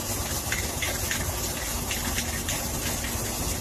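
Aerosol spray paint can hissing steadily as it sprays a mist of paint onto poster board.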